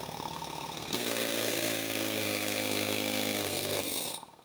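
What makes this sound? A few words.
air chisel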